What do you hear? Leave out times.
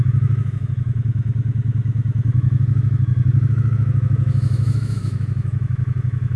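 Triumph Bonneville T120's parallel-twin engine running at low road speed on light throttle, with a steady pulsing exhaust beat.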